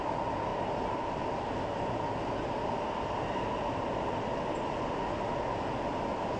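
SMRT C651 metro train running along the track, heard inside the carriage: a steady rumble of wheels and running noise. The noise swells just before and then holds even.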